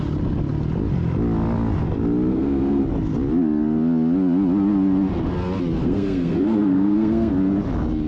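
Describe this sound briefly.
Yamaha 250 motocross bike's engine revving up and dropping back again and again under hard throttle, climbing in pitch through each gear and falling as the throttle is rolled off.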